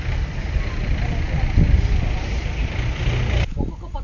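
Steady outdoor field noise: a rushing hiss with a low rumble and faint voices mixed in. It cuts off sharply near the end.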